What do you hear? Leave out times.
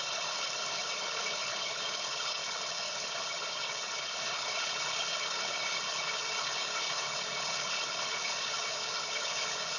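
Laser engraving machine running as it engraves metal: a steady, unchanging hiss and whine with several held tones.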